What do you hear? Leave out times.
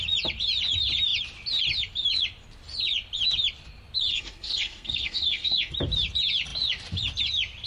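Chicks peeping continuously: a rapid stream of short, high-pitched, falling cheeps, with occasional low clucks from hens beneath.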